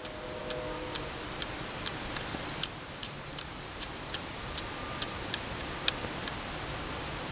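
Aperture setting of a Polaroid 195 Land Camera's Tominon f/3.8 lens being turned, giving a run of sharp light clicks about two a second that stop about six and a half seconds in.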